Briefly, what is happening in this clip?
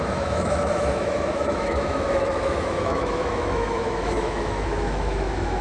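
London Underground Central line 1992 Stock train pulling into the platform and slowing down, with a steady rumble and a whine that falls slowly in pitch as it brakes.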